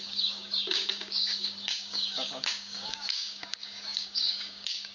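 Small birds chirping over and over, with sharp knocks or cracks at irregular intervals, roughly once a second, and a faint steady hum underneath.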